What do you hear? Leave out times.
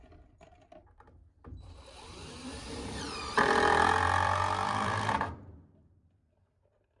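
Cordless drill driving three screws into wooden framing, one after another.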